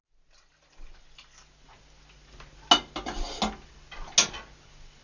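Several sharp clinks and clatters of dishes and cutlery being handled, over a low steady hum.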